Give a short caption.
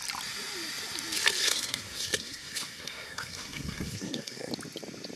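Hands sloshing and rubbing rice grains in a steel bowl of water, with water trickling back from lifted handfuls.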